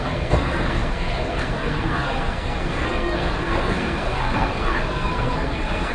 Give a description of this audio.
Walking at Traditional market, Traffic sound, Traditional market, Binaural recordings, Sony PCM D100+ Soundman OKM II